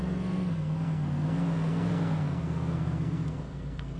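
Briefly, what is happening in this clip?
Jeep's engine revving as it drives an off-road dirt track. The revs hold.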